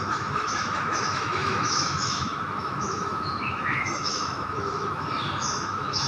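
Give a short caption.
Small birds chirping throughout.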